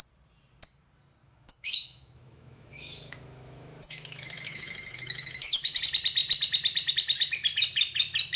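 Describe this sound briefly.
Lovebird calling: a few separate sharp chirps.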